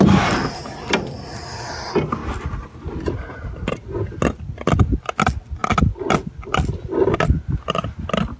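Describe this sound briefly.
Irregular clicks, knocks and scraping from handling a netted crevalle jack in the landing net, working to free the hook.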